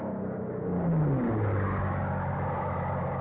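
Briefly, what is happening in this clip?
Curtiss Tomahawk fighters' Allison V-12 engines flying low past one after another. The engine pitch drops each time one goes by, with the steady drone of engines in between.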